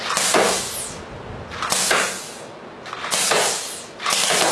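Homemade compressed-air Gatling gun of six Coke bottles firing four short bursts. Each burst is a quick run of sharp air blasts with a hiss as the valves snap open one after another and shoot bolts out of the barrels.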